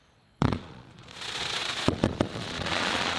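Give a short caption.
A 20 mm fireworks battery (Argento Sakkara) firing its silver crackler shots. A crackle dies away.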